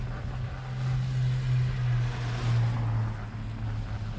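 Steady low rumble of wind and riding noise on a bicycle-mounted camera as the bike rolls over a snow-covered sidewalk, swelling for about two seconds starting about half a second in.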